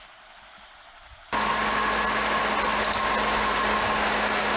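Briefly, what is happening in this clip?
A faint hiss with a few soft clicks.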